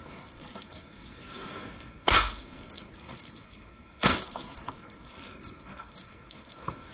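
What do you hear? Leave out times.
Rubbery Super Stretchy Mickey Mouse figure being stretched and handled.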